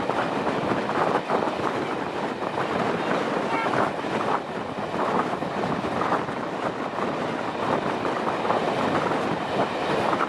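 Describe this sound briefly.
A special train running, with wheels clattering on the rails and wind noise as heard from an open coach window.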